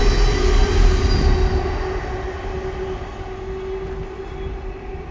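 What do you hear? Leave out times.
A passing train going away.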